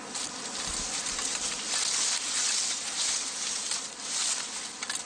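Dry sugarcane stalks and leaves rustling and crackling as cane is cut and handled, in irregular bursts with a few sharp snaps.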